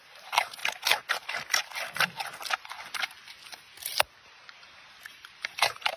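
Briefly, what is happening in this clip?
Giant panda biting and chewing a raw carrot, crisp crunching in repeated bursts of rapid cracks.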